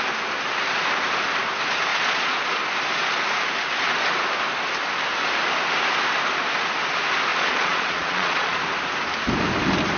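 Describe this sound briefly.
Heavy downpour: a steady hiss of rain falling on roofs and garden.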